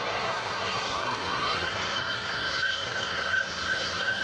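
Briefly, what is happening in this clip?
Boeing 767-400's twin jet engines spooling up for takeoff.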